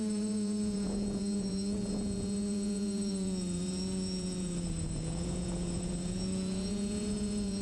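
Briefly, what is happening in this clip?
TBS Discovery quadcopter's brushless motors and propellers running in flight, heard from the camera on board: a steady buzzing hum whose pitch rises and falls gently with throttle, over air rush, with a thin high whine held throughout.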